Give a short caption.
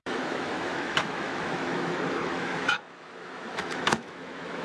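A steady fan-like hum.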